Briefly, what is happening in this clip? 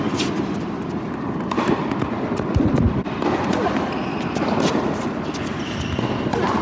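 Tennis rally.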